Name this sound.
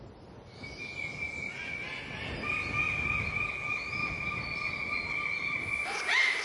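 bird of paradise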